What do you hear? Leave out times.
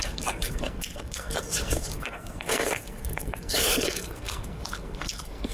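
Close-miked eating sounds: biting into and chewing spicy braised beef rib meat, a dense run of short clicks and smacks from the mouth.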